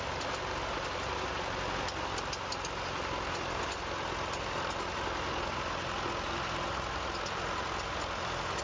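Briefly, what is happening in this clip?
Fordson County crawler bulldozer's engine running steadily under load as the machine pushes soil with its blade.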